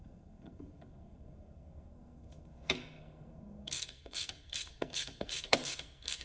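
Ratchet wrench clicking in quick runs, about four clicks a second, as it tightens the nut that holds the handwheel onto a lathe tailstock screw. A single sharp knock comes about two and a half seconds in, before the clicking starts.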